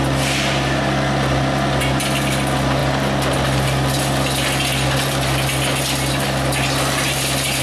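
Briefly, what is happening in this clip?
Kubota excavator's diesel engine running steadily at working revs while its hydraulic demolition shear crushes a reinforced-concrete slab. Concrete crunching and rebar and debris clinking ride over the steady engine hum.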